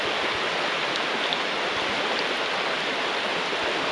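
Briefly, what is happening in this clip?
Shallow mountain stream rushing over stones.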